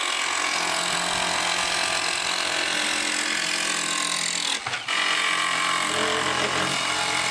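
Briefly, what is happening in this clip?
Cordless jigsaw cutting a laminate floor plank: two long, steady runs of the saw, with a string of short stop-start bursts between them. Knocks and clicks of the planks being handled come before and after.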